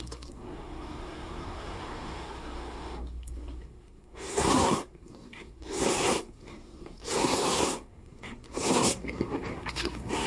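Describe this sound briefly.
Close-miked eating of instant cup ramen.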